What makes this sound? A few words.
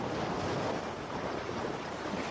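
waves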